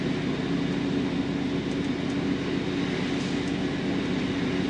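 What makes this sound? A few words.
diesel train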